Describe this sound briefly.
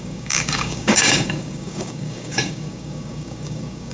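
Hands handling and pressing stiff starched-satin flower petals.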